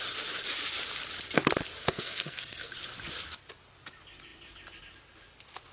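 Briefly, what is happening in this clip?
Hands rubbing and smoothing a cement-plastered surface right by the microphone.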